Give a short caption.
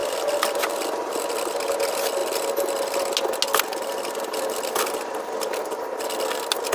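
Bonsai scissors snipping leaves and small shoots off a bougainvillea in sped-up footage: a scatter of sharp clicks.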